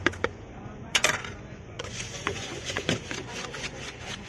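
Spoon knocking and scraping in a plastic mug as jhal muri (puffed rice with masala) is spooned in and stirred, a quick run of light clicks with a few sharper knocks about a second in.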